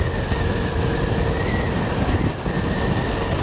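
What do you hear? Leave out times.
Will Mason T1S electric moped at full throttle.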